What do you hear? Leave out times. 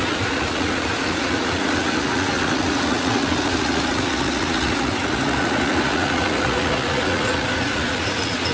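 Diesel engine of heavy earthmoving machinery running steadily.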